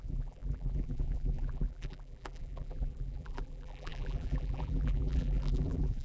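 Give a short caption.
Wind buffeting the microphone in gusts, over water lapping against a bass boat's hull.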